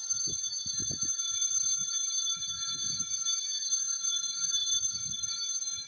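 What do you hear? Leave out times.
Altar bells ringing at the elevation of the chalice during the consecration.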